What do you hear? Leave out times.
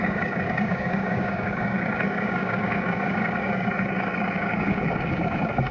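Boat engine droning, heard underwater.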